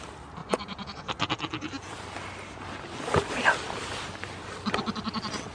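Goat bleating close by: short, stuttering calls with a quick wavering pulse, one louder call in the middle, and a couple of sharp clicks.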